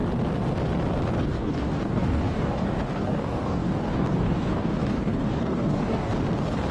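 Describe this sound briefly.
Unlimited hydroplane's turbine engine running at racing speed, heard onboard as a steady, loud, dense noise mixed with rushing wind on the microphone.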